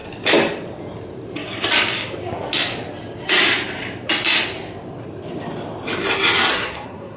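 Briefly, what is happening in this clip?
A series of short clinks and knocks, about eight, from laboratory glassware and objects being handled and set down on a bench.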